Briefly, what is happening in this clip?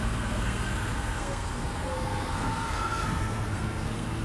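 Low, steady traffic rumble of engines and tyres.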